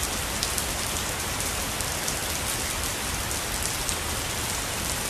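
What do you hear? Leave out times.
Waterfall: a steady rush of falling, splashing water with fine spattering.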